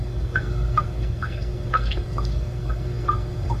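Water dripping from a cleanup sluice: about a dozen single drops plinking at irregular intervals, over a faint steady hum.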